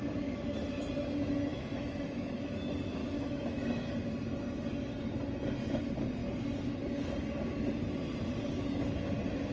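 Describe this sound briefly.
Double-stack intermodal freight train's well cars rolling past at trackside: a continuous rumble of steel wheels on rail, with a faint steady squeal and a few sharp clicks from the wheels over the rail.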